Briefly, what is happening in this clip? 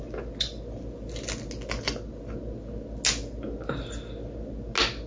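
Crab leg shells being cracked and snapped apart by hand: scattered sharp cracks and clicks.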